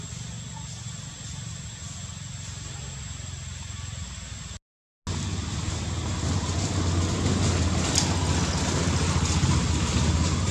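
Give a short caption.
A motor vehicle's engine running steadily as a low hum with road-like noise over it.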